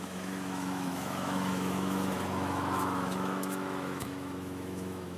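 A small engine runs steadily in the background. About four seconds in, a soccer ball is kicked once with a short thump.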